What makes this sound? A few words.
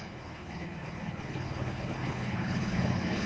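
spoon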